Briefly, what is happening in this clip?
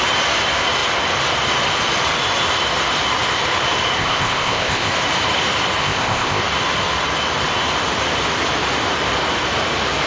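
Norfolk Southern freight train passing: the locomotives' diesel engine sound fades as they move off, and freight cars roll by on steel wheels over the rails.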